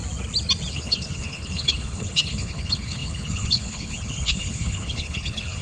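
Wetland birds calling: many short, sharp, high chirps at irregular intervals over a steady high insect drone, with a low rumble underneath.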